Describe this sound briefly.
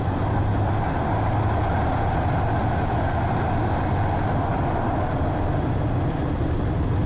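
Istanbul M1 metro train pulling away and accelerating, heard from inside the passenger car.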